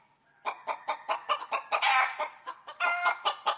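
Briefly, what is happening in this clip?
A chicken clucking and cackling, over and over: each run of quick clucks builds to a louder drawn-out call.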